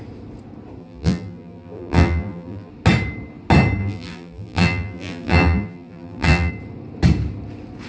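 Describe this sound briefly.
Blacksmith's hammer forging hot iron on an anvil.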